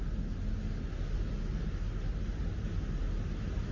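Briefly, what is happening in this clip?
Steady low rumble of a passenger boat's engines under way, with wind buffeting the microphone.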